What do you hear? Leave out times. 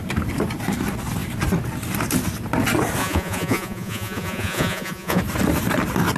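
Cardboard toy box being handled and pulled open by hand.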